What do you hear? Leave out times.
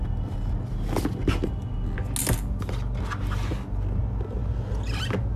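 Cardboard smartphone box being opened by hand.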